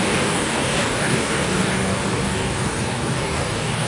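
Road traffic crawling in a jam: a steady hum of bus and car engines idling and creeping forward.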